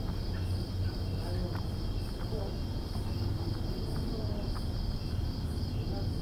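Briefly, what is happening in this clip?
Night-time chorus of crickets and other insects: a continuous high trill with a regular pulsing chirp above it.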